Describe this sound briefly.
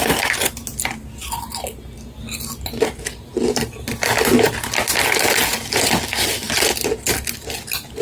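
A child chewing and crunching spicy Piattos potato crisps in irregular bites, with the foil chip bag rustling as he takes more chips.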